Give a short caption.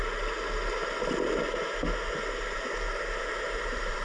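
Steady watery noise with three short knocks.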